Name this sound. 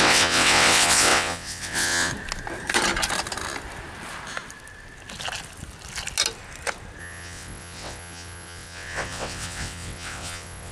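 plastic packet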